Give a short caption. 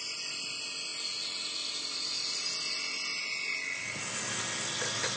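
A centerless grinding machine grinding a steel motorcycle front-fork tube under coolant spray. The wheel on the metal gives a steady high-pitched grinding hiss with a few steady tones.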